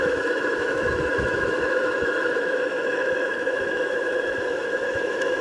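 Howes & Baylis Gemini twin-cylinder model steam engine running steadily under steam: a quiet, even hum with a fast, fine flutter beneath it.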